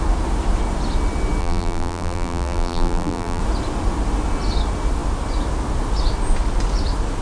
A walnut tree, Katesgrove, Reading, Reading, UK - The angry Robin
This is the alarm call of an angry robin in the area. He is very angry because our cat, Joey, caught his chicks earlier this spring. Joey has very little skill as a hunter but this Robin and its partner built their nest in a highly accessible place in the hedge, very low to the ground. It is not easy to be both a bird-lover and a cat-lover, and we have been reminded of this all summer long, because whenever the cat is in the garden, the Robin produces these urgent alarm-calls. On behalf of our cat we really apologise to the Robins.